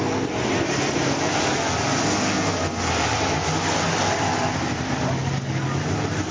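A pack of IMCA Modified dirt-track race cars' V8 engines running hard at racing speed, a loud, steady engine drone whose pitch shifts a little as the cars go through the turn.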